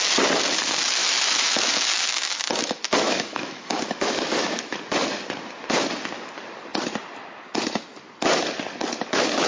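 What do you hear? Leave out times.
Evolution Fireworks Black Hole (B119) firework cake firing: a long volley of launch thumps and bursts in irregular quick succession.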